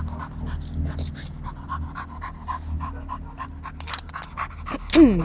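Dog panting rapidly with quick, even breaths. Near the end a short loud cry slides down in pitch.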